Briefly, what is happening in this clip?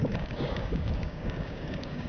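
Wind buffeting a GoPro action camera's microphone on a moving bicycle, over the steady rumble of tyres on a paved path.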